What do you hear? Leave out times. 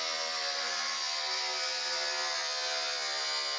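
Ryobi angle grinder with a cut-off disc cutting through the steel blade of a handsaw: a steady, loud grinding with a motor whine that wavers in pitch as the disc bites.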